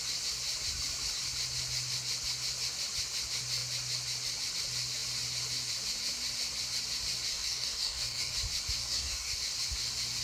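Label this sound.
cicadas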